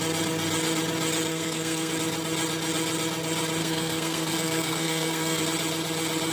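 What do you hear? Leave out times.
A machine tool's electric motor running steadily with an even hum and a noisy cutting layer over it.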